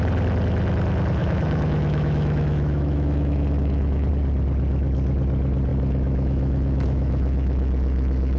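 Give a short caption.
A 2008 Ford Mustang GT's 4.6-litre V8 idling, its exhaust heard up close and loud.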